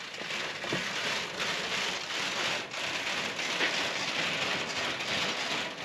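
An aluminium boat rolling down its roller trailer into the water, heard as a steady hiss of rushing water.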